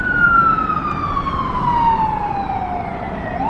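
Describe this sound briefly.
Emergency vehicle siren sounding in a slow wail: it rises quickly, holds.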